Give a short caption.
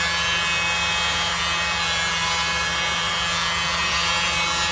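Small handheld electric blower running steadily with an even motor hum, blowing air through its nozzle to push poured acrylic paint outward across a tile.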